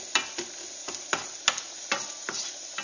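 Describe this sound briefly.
Carrot sticks sizzling in a hot non-stick frying pan while a wooden spoon stirs them, knocking and scraping against the pan in irregular clicks over a steady sizzle. The carrots are browning.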